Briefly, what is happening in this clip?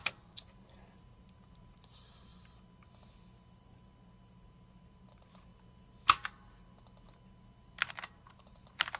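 Typing on a computer keyboard in irregular bursts of keystrokes.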